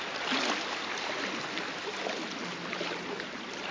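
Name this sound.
paddling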